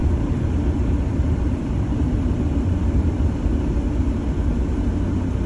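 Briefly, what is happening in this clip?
Semi truck's diesel engine running with a steady low rumble, together with road noise, heard from inside the cab.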